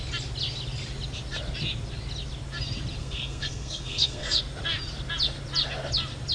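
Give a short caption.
Small birds chirping.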